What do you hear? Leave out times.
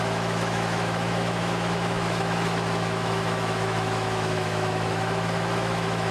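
Diesel engine of a Yanmar FX175 mini tractor driving a rotary tiller.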